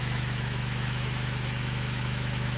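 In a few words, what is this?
power trowel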